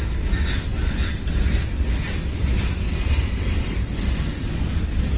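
A train rolling past: a steady low rumble from the cars, with irregular clicks and clanks of the wheels over the rail joints.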